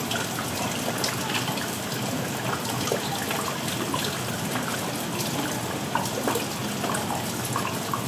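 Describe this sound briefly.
Steady rain with many scattered, irregular drops and drips falling.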